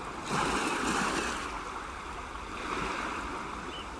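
A steady rushing noise that cuts in suddenly and swells for about a second near the start before settling.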